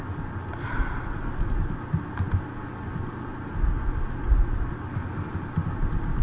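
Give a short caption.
Irregular clicking of typing on a computer keyboard, with a few soft low thumps among the keystrokes.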